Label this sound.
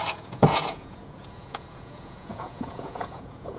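metal clinking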